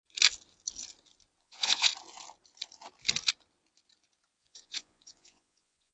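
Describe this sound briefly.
Close handling noises as someone moves things about by hand: a few short rustles and crunches.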